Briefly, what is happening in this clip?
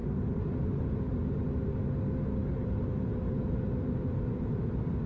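Steady cabin drone of an Airbus A220 in flight, heard from inside the cabin: the rumble of its Pratt & Whitney PW1500G geared turbofans and the rush of air.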